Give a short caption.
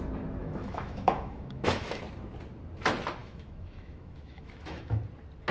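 Irregular knocks and scuffs in a small room.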